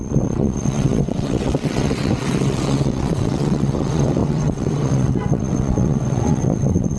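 Motor traffic on a busy road: a steady, loud rumble of engines and tyres going past close by. There is a brief higher-pitched tone about five seconds in.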